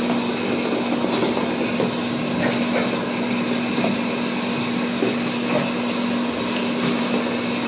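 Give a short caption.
Light scattered taps, clicks and rustles of a Ragdoll kitten playing with toys on a tile floor, over a steady low electrical hum from an appliance in the room.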